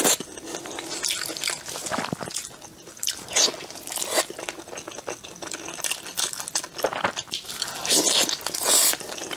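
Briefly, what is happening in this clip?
Close-miked biting and chewing of a large dumpling with minced-meat filling.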